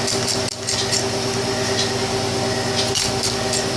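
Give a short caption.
Homemade solenoid engine being coaxed to start: irregular clusters of sharp clicks from the iron-nail plunger and the bent-wire contact switch, with a steady electrical hum underneath. It fires in fits but does not keep running.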